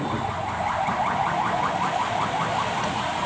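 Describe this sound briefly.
Vehicle engine running with road and traffic noise, heard from a moving vehicle.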